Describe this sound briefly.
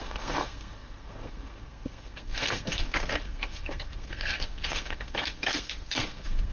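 Dry branches cracking and snapping and brush rustling as dead wood is pulled and broken, with footsteps on dry, stony ground.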